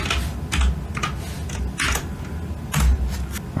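Computer keyboard typing: a few irregular keystrokes, the two loudest about two and three seconds in.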